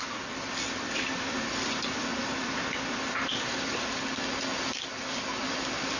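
Snow crab leg shell cracking and snapping as it is picked apart by hand, in scattered sharp clicks with squishy eating sounds; the loudest snap comes about four and a half seconds in. A faint steady hum runs underneath.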